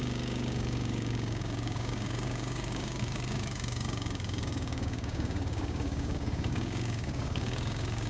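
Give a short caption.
Quad bike (ATV) engine running steadily while it is ridden along a rough track, heard close up from the bike itself.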